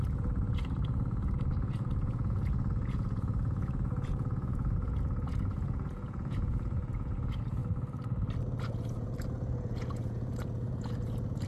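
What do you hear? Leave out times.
An engine running steadily, its note shifting a few times.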